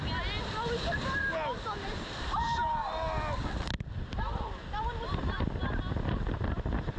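Water rushing and splashing under a raft tube as it slides round a water-slide bowl and down the chute, with wind buffeting the microphone. Riders' voices call out over it, and there is one sharp knock a little past halfway.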